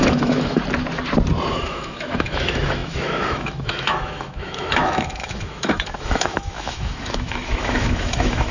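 Full-suspension Trek Fuel EX 5 mountain bike rolling over a gravel and cobbled stone path: tyres crunching, with scattered sharp knocks and rattles from the bike, the loudest about one and a half seconds in.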